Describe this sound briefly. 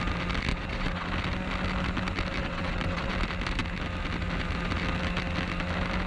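Snowmobile engine running steadily under way, its note holding nearly constant, with a rushing noise of wind and snow spray over the camera's microphone.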